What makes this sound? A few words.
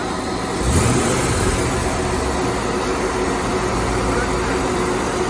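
car engine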